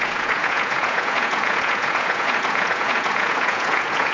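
Applause: many hands clapping in a dense, steady patter that cuts off suddenly near the end.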